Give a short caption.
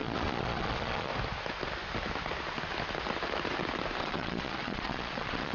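Tropical downpour drumming on a fabric beach umbrella overhead: a dense, steady patter of drop strikes over a low rumble.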